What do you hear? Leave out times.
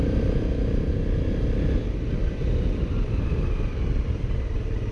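Motorcycle engine running under way over a steady low rumble.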